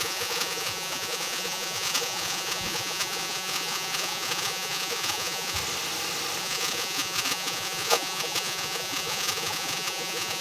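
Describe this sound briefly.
Potato fries deep-frying in hot oil in a kadai, a steady sizzle as they turn lightly golden.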